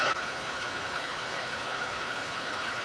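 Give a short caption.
Steady drone of idling emergency vehicles, a fire engine among them, with a high steady whine running through it. The level and tone jump abruptly a few times.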